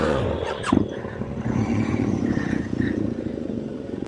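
BMW R1200GS motorcycle's boxer-twin engine running at steady revs, with a brief knock about a second in.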